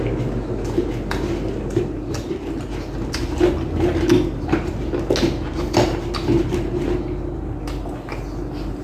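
A man chewing a mouthful of food close to the microphone, with irregular crunches and wet mouth clicks.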